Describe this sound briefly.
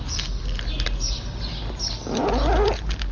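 Street cats crunching dry kibble from plastic bowls, with scattered sharp clicks, two of them loud, while small birds chirp over and over in the background.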